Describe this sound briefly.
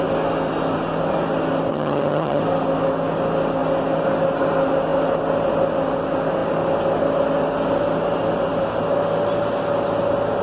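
NS74 metro train standing at the platform, its onboard equipment giving a steady hum of several fixed tones over a constant hiss.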